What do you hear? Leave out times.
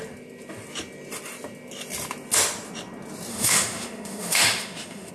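Sharp, irregular kitchen knocks and clicks from fruit preparation.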